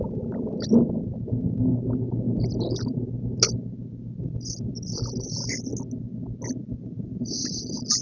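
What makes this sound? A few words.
room noise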